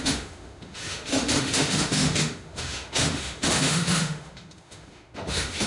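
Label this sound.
power screwdriver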